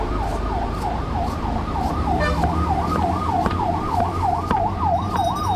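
Fast-cycling vehicle siren, its pitch sweeping down and snapping back up about three times a second over a low traffic rumble; it stops shortly before the end.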